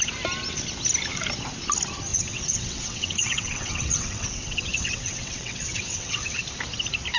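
Small birds chirping, many short high calls scattered throughout, over a steady low background rumble.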